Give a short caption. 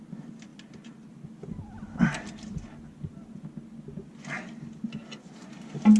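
Scattered small clicks and scrapes of a metal rod working greased packing rope into a narrowboat's stern gland around the propeller shaft, in short clusters, over a steady low hum.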